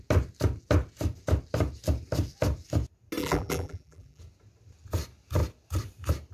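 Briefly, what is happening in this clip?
Kitchen knife chopping rolled kale and chard leaves on a wooden cutting board.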